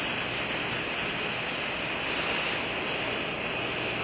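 Steady background hiss with no distinct sounds in it: room tone and recording noise.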